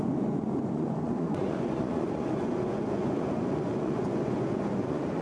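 Jet airliner cabin noise in flight: a loud, steady drone of engines and rushing air, unchanging throughout.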